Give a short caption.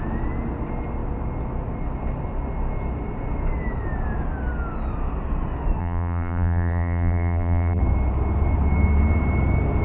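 Fire truck siren on a slow wail.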